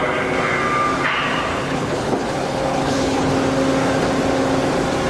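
Mazak Powermaster 2500 CNC lathe running with a steady machine hum while its tool turret indexes to a new tool, with a sharp knock about a second in.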